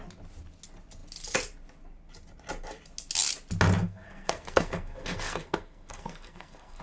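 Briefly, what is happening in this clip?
A cardboard hockey card box being torn open by gloved hands: irregular crinkling, tearing and scraping of its wrapping and cardboard.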